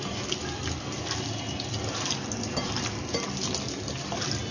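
Hands squishing and kneading raw boneless chicken pieces in a wet egg-and-cornflour spice marinade in a glass bowl: a soft, continuous wet squelching with small scattered clicks.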